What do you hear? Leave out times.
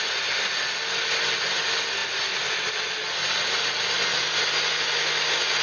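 Motor-driven brush wheel spinning with a steel crampon held against it to brush off rust: a steady scrubbing noise over a low motor hum.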